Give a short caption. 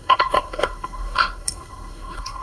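Irregular light clicks and knocks as an adjustable steel wrench is handled against a plastic project box, working a nut loose.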